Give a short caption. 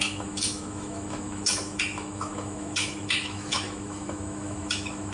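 Eating sounds from a person eating a rice meal with chopsticks and a spoon.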